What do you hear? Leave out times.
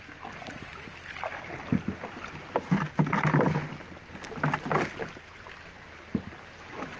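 Water splashing and sloshing against a small boat: a quiet start.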